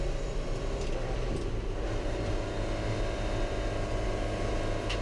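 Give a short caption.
Porsche 944 race car's four-cylinder engine heard from inside the cabin while lapping a track.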